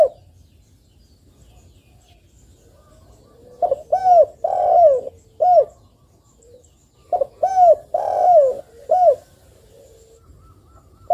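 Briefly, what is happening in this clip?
Spotted dove cooing.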